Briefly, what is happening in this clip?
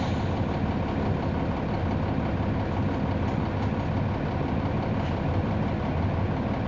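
A transit bus's Cummins ISL9 diesel engine running, heard from inside the bus.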